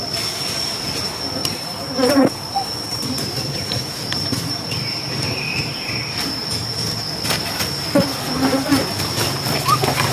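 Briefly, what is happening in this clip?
Steady high-pitched insect drone, one unbroken tone.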